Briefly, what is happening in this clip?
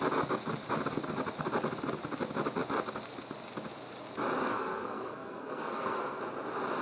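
Butane gas hissing and burning at the burner of a Primus Express camping stove fed from a cheap butane canister, the flame unstable and flaring tall and yellow.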